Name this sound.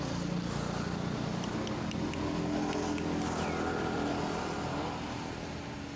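motor vehicle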